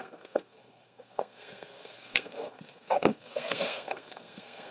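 A plastic toy car with dolls inside being handled and pushed along: scattered plastic clicks and knocks, one heavier thump past the middle, and a scraping rush as it moves.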